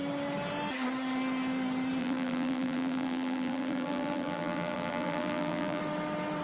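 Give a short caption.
Worx Sonicrafter cordless oscillating multitool cutting into a chipboard strip with a plunge-cut blade: a steady high buzz whose pitch sags and recovers several times as the blade bites and is eased back.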